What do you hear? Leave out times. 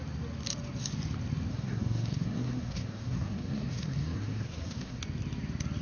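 Dry garlic skins crackling and snapping in scattered clicks as cloves are peeled by hand, over a low rumble.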